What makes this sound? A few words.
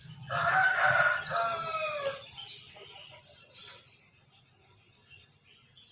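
rooster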